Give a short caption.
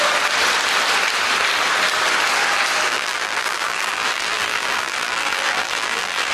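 Concert-hall audience applauding steadily and densely.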